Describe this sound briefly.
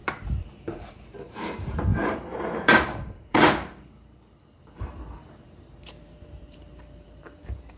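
Kitchen clatter as cookware is handled.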